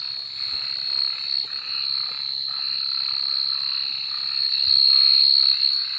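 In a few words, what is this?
frog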